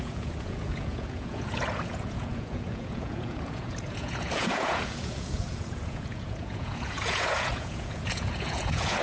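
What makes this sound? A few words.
waves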